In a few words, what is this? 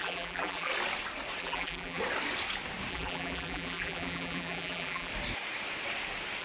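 wading footsteps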